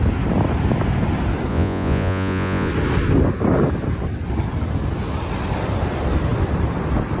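Lake Erie waves crashing and churning as whitewater over rocks and against a concrete ramp wall, with wind buffeting the microphone. The wash swells louder about halfway through and again near the end.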